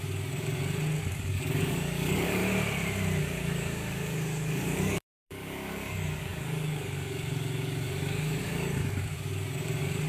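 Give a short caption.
Small step-through motorcycle's engine idling steadily, broken by three brief, sudden gaps of silence.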